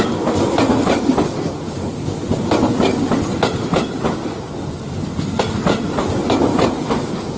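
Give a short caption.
A Tobu 10000 series electric train passing slowly at close range.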